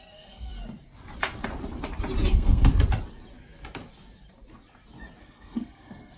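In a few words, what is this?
horse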